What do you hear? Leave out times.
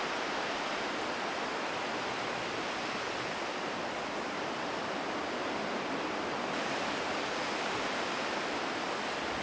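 Steady wash of ocean surf.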